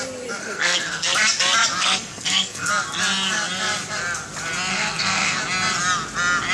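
Waterfowl honking: many short, rapid calls overlapping one another, thickening about half a second in.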